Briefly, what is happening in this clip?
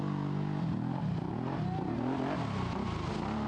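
Arctic Cat ATV engine held steady.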